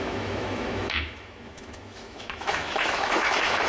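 Snooker balls striking: one sharp click of ball on ball about a second in, then a dense run of quicker clicks and knocks near the end as the balls spread.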